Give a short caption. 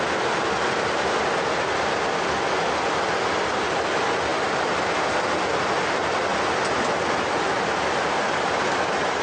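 Steady rushing noise inside a Boeing 777-300ER cockpit climbing after takeoff: airflow and air-conditioning hiss over the engines' drone, unchanging in level.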